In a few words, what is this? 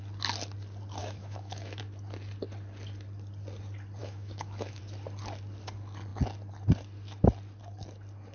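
chewing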